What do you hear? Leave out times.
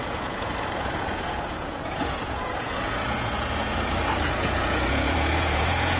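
Motorcycle engine running under the rider, heard through wind and road noise as it moves through slow city traffic.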